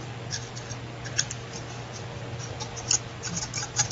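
A few faint, sharp clicks of a small screwdriver working the screws on a MODION ion pump's power-supply housing, coming closer together near the end, over near silence with a faint steady low hum.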